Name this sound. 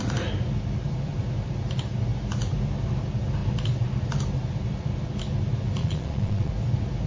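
computer mouse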